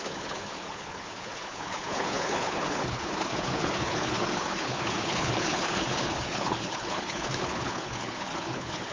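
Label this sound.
snowfall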